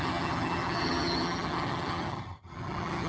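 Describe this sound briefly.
Heavy diesel engine idling with a low, even hum.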